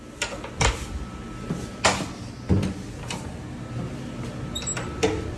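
A room door being worked by its lever handle: a series of sharp clicks and knocks from the handle, latch and door, with a brief high beep about five seconds in.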